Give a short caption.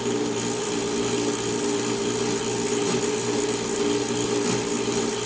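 Film projector running with a steady mechanical whir that does not change.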